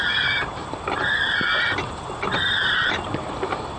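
Output shaft of a Ford 4R70W automatic transmission, in neutral, being turned by hand, with three short squeaks about a second apart. It turns a little stiff in one direction, which probably means the clutch plates are in nice condition.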